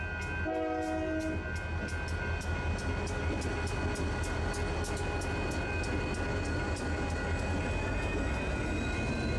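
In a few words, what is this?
train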